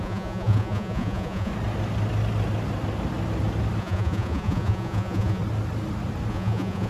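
Street traffic noise with a steady low engine hum, like a vehicle idling close by.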